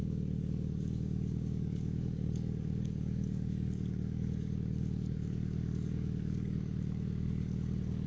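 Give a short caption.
Motorcycle engine running steadily at low revs as the bike crawls along slowly, its pitch wavering briefly late on.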